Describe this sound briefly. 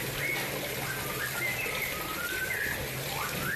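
Water pouring from an inlet pipe into a fish pond, a steady splashing.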